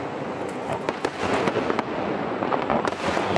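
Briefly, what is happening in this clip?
Aerial fireworks shells launching and bursting: a series of sharp bangs and crackles at irregular intervals over a steady rushing noise.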